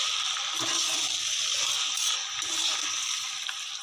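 Fusilli pasta being turned and stirred with two spatulas in a kadhai of hot masala: a sizzling, scraping hiss that swells each time the spatulas push through, with a few light clicks of metal on the pan.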